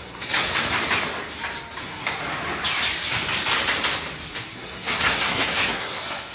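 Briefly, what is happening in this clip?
Pneumatic automatic canvas stretching machine at work.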